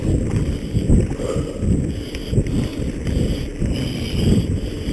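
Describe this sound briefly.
Wind buffeting the microphone, an uneven low rumble with frequent small knocks and surges in level.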